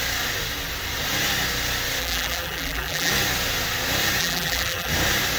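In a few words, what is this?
car engine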